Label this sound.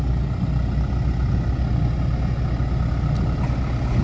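diesel engine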